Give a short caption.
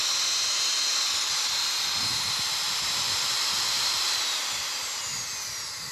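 Hitachi 100 V corded electric drill with a 13 mm chuck running with no load, a steady high-pitched motor whine.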